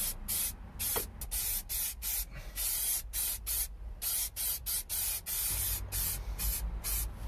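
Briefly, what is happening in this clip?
Aerosol spray paint can hissing in many short bursts with brief gaps between them: silver Hammerite paint being sprayed.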